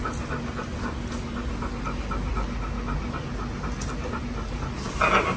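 Golden-retriever-mix dog panting quickly and evenly, about five pants a second. A brief louder sound comes about five seconds in.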